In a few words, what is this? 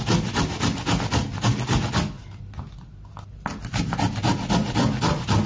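grater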